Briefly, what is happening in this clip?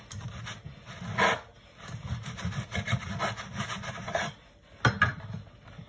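Serrated bread knife sawing through a crusty sesame sourdough loaf on a wooden cutting board, with quick back-and-forth rasping strokes.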